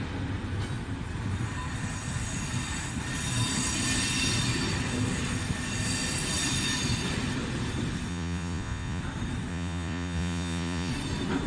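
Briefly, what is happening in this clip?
ČD class 362 electric locomotive and its passenger coaches pulling away and rolling past, with a steady rumble of wheels.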